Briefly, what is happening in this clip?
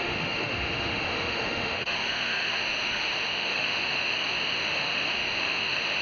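Steady rush of flowing water on a water coaster slide, a loud continuous noise with no distinct events.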